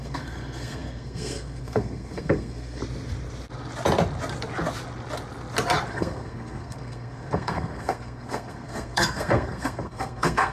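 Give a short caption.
A utensil stirring beef and broccoli in a frying pan, scraping and knocking against the pan irregularly, over a faint steady background noise.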